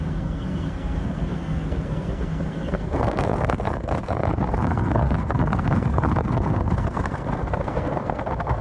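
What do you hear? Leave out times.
Twin Yamaha 250 hp outboard engines driving a boat at speed, a steady hum with wind on the microphone.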